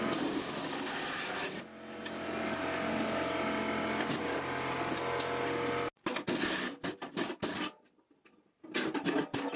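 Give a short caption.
Power drill running as it bores through the sheet steel of an ammo can.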